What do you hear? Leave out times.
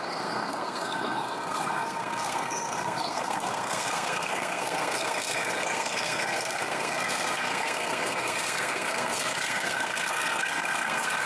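Motor cruiser's engine running steadily, with a faint rattle.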